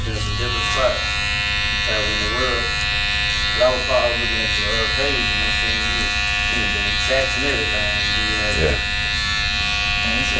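Electric hair clippers running at the chair: a steady, unbroken buzzing hum with many overtones, during a haircut.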